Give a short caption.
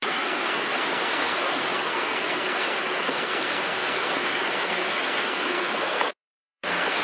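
Conveyor machinery of a cucumber packing line running: a steady, dense mechanical noise with no distinct beat.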